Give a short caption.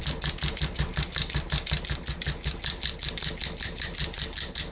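White acrylic paint pen being shaken.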